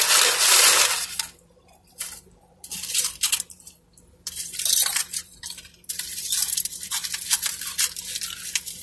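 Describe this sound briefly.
Close-up eating sounds: tortilla chips crunched and chewed in irregular bursts with short pauses.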